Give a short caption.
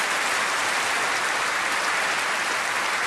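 Large concert audience applauding.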